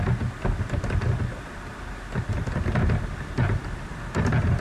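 Computer keyboard being typed on: a run of irregular taps and clicks, with dull thuds carried through the desk.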